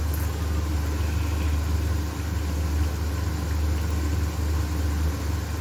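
Steady low hum under an even, faint hiss from a gas stove burner on high flame beneath a pan of chicken and cream.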